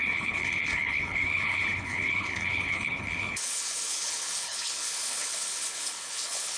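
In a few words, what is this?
animal chorus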